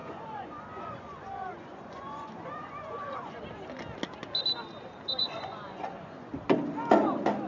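Distant voices of players and onlookers across an open football field, with two short blasts of a referee's whistle about four and a half seconds in. Near the end a closer voice calls out over a few sharp knocks.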